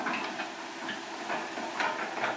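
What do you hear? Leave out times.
Komatsu PC160LC hydraulic excavator running steadily, its diesel engine and hydraulics making an even hum while the bucket pushes soil back into a pipe trench.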